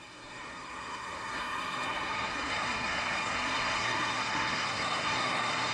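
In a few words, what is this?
vehicle horn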